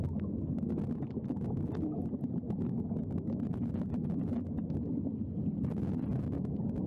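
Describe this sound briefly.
Steady low underwater rumble and hiss of air bubbling from surface-fed diving helmets.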